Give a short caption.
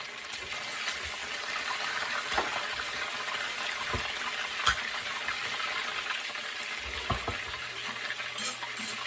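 Tilapia cakes sizzling in hot oil in a skillet, with clicks and scrapes of a metal spatula.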